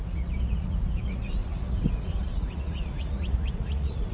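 Songbirds chirping and singing, many short calls overlapping, with a quick run of falling notes about three seconds in, over a steady low rumble.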